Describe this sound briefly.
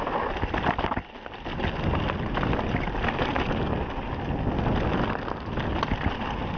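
Mountain bike descending a dirt and dry-leaf trail at speed, with wind buffeting the action camera's microphone and the tyres rushing over the ground. Frequent short knocks and rattles come from the bike bouncing over stones and roots.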